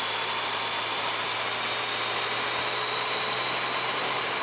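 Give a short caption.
Yamaha MT-09 Tracer's three-cylinder engine running at a steady cruising speed, with a constant rush of wind noise. The engine note shifts a few times as the speed changes.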